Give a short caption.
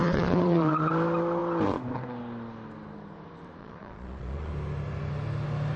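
A run of tuned BMW M cars accelerating hard: a Manhart-tuned M3 F80's twin-turbo straight-six and an M3 E92's V8 on an iPE exhaust, each engine note climbing in pitch and dropping back at each upshift. Several loud separate pulls follow one another.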